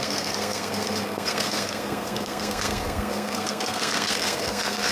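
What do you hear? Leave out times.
Thin plastic bag rustling and crinkling in short, scattered bursts as it is handled and fitted over a camera, over a faint steady hum.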